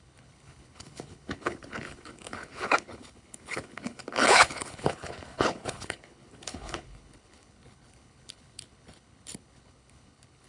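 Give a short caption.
Zipper on a novelty rotary-telephone-shaped handbag being pulled in several short runs.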